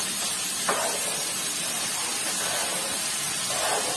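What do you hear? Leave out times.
Oil in a frying pan sizzling steadily, with faint scraping as diced potatoes are pushed off a plastic cutting board into the pan.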